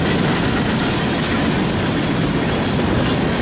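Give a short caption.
A long train of CSX coal hopper cars rolling past close by at speed: a steady, loud rumble and clickety-clack of steel wheels over the rail joints, with a faint steady whine running through it.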